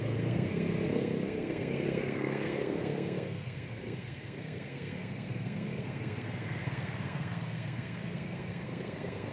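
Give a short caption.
Street traffic.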